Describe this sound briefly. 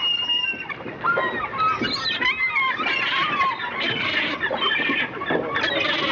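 Many birds calling together in a busy, continuous chorus of short chirps.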